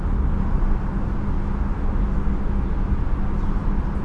A Train Arrives at Great Malvern Station.
A small event. An announcement, a train arrives and a few people leave.
MixPre 6 II with 2 Sennheiser MKH 8020s on the surface of the platform